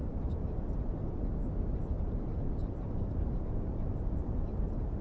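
Steady low rumbling noise that does not change, with faint high ticks here and there.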